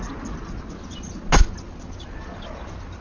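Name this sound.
air rifle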